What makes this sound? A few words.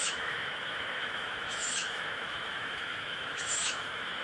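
owl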